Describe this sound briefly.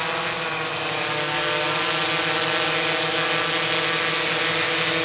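Gaui 330X electric quadcopter hovering.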